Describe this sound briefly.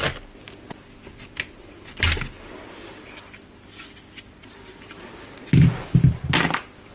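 Cordless drill-driver running in two short bursts, each spinning up and winding down as it backs out screws from a demolition hammer's motor housing. A few sharp knocks and clinks of parts being handled follow.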